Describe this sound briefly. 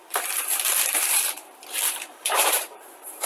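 Clear plastic kit bag crinkling and rustling in irregular bursts as plastic model-kit sprues are slid into it and handled, with a couple of short pauses.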